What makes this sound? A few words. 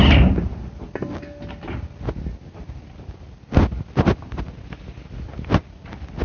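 power driver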